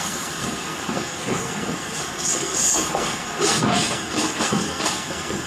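Local commuter train pulling out of a station, heard from inside the carriage: a steady rumble with the wheels clattering and knocking over the track joints, and a loud clunk about four seconds in and another near the end.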